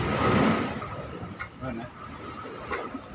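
Outdoor field sound with a rush of noise in the first second, then faint voice fragments and a few light knocks, over a faint steady high tone.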